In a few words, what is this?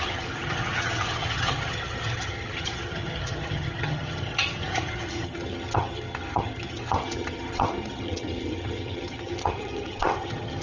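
knife chopping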